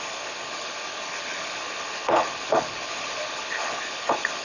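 Two sharp knocks about half a second apart, followed by two fainter taps near the end, over a steady hiss.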